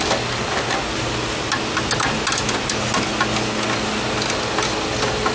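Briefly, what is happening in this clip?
Irregular small metallic clicks and taps of a screwdriver working the wire terminal screws of a pool time clock in a metal control box, over a faint steady low hum.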